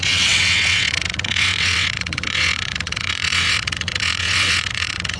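Fishing reel's drag buzzing as a hooked tambaqui runs and pulls line off the spool: a fast, continuous ratchet of clicks that starts suddenly and holds steady.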